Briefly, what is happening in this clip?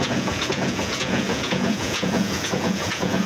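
Old diesel engine running steadily with an even rhythmic beat, turning flat drive belts over their pulleys.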